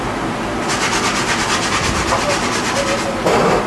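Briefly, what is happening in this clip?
Background noise of a small eatery's counter: a steady din.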